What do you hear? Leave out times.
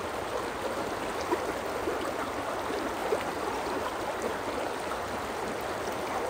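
Forest stream running: a steady rush and babble of water, with brief small splashes standing out here and there.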